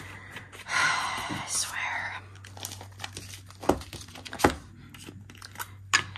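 Small plastic zip bag crinkling for a second or so, then a few sharp clicks of small plastic diamond-painting storage containers being picked up and set down.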